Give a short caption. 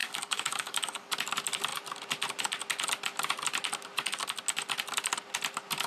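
Fast typing on a Razer BlackWidow 2013 mechanical keyboard: a dense, continuous stream of key clicks, broken by a few short pauses.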